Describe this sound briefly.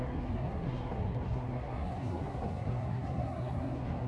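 Small fishing boat's engine running steadily as it motors slowly along, a low even hum, with a few faint short bird calls here and there.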